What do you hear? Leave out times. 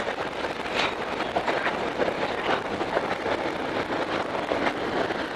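Wagons of a long metre-gauge mixed freight train rolling past below: a steady rumble of steel wheels on rail with a few scattered clicks.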